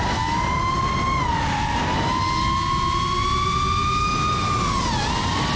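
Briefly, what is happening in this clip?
FPV quadcopter's brushless motors whining loud and steadily, the pitch dipping sharply and climbing back again and again as the throttle is cut and punched through turns, over a steady low rumble.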